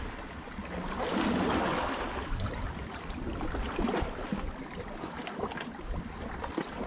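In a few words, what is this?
waves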